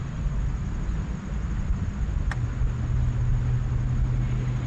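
Low wind rumble on the camera microphone over a steady outdoor hiss, with one sharp click about halfway through.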